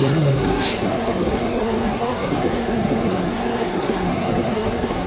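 Room tone: a steady low hum with a few fixed tones over faint hiss.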